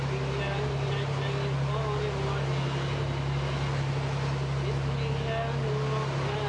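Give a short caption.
A boat's engine running steadily, a continuous low drone that holds at an even level throughout.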